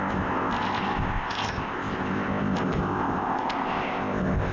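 Steady traffic noise from the highway bridge alongside, with an uneven low rumble of wind on the microphone and a few light clicks about one and one and a half seconds in.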